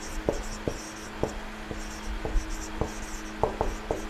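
Whiteboard marker writing on a whiteboard: a run of short high squeaky strokes with light taps as each letter is drawn.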